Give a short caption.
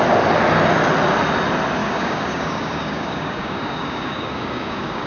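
Ambulance driving away slowly, its engine and tyre noise fading steadily.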